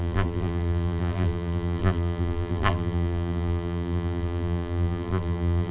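Freight locomotive cab running: a steady low hum with a few steady tones, and light clicks or ticks at irregular moments, about six in all.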